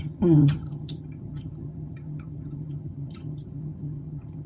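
A person chewing food with the mouth closed: soft, wet mouth clicks. About half a second in there is a short, louder hum that falls in pitch.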